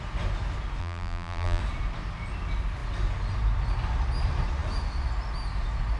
all the mornings of the ... - jun 18 2013 tuesday 07:06